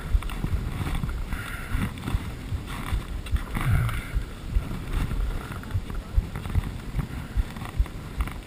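Wind rumble and irregular low thumps on a GoPro camera's microphone while a skier stands and shuffles on the snow, with a few brief scraping hisses.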